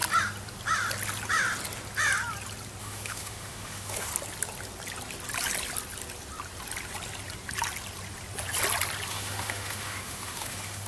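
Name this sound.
bird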